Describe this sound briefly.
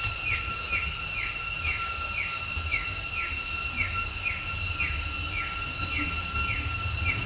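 Outdoor ambience.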